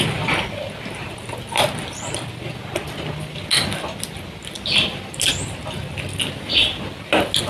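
Close-up eating sounds from a person eating by hand: soft chewing and mouth noises, with a few sharp clicks, the loudest about three and a half seconds in, as fingers pick food from a glass plate.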